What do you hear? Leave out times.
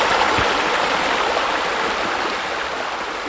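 Flowing water rushing steadily, like a stream or garden fountain.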